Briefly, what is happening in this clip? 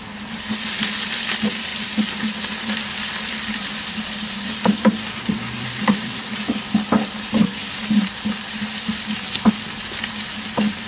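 Chopped onions sizzling faintly in a frying pan, the wooden spoon stirring and knocking against the pan.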